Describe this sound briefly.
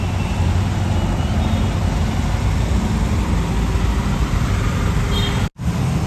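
Steady low rumble of road traffic in the background.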